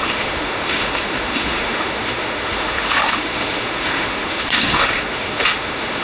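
Hands groping through shallow muddy water, feeling in the mud for fish, with scattered small splashes. One sharp splash a little under three-quarters of the way in is the loudest.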